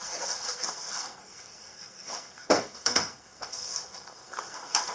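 Packaging of a boxed model train set being handled as the box comes off its moulded tray: soft rustling with a few short knocks, the clearest a little under three seconds in.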